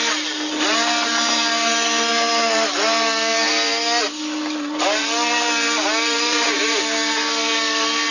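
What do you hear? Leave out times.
Handheld electric jigsaw cutting a curved line through a wooden board.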